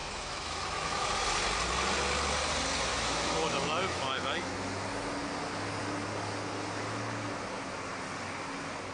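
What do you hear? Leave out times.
Diesel bus engines running in a street.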